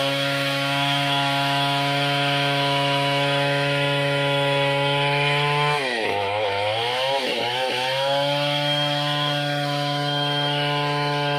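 Two-stroke chainsaw held at full throttle, cutting lengthwise along a squared ironwood log. About five and a half seconds in, the engine drops off twice, then climbs back to the same steady high pitch.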